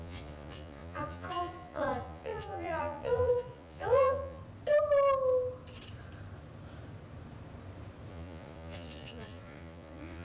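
Grilled egg being peeled by hand over a bowl, with small clicks and clinks of shell against shell and bowl. A high-pitched voice makes short sliding calls from about a second in to six and a half, louder than the peeling.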